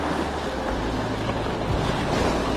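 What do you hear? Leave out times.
Sea waves washing and breaking over the rocks just below, with wind rumbling on the microphone.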